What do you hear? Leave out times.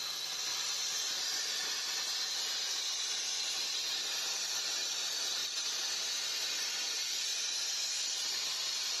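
CNC plasma torch cutting steel plate.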